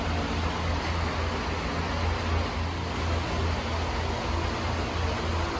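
Steady low hum with an even hiss: background noise of a large store, like ventilation fans running.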